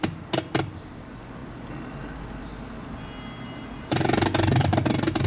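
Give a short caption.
Scrubbing the editing timeline gives choppy, stuttering snippets of the clip's soundtrack.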